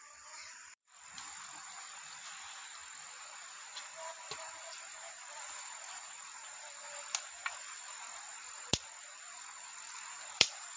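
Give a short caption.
Steady high-pitched insect drone over outdoor ambience.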